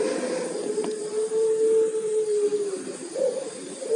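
Zebra dove (perkutut) cooing: a long, slightly wavering coo that sinks a little in pitch and ends about three seconds in, followed by a short higher note.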